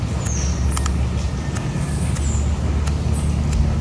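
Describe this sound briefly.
Outdoor background.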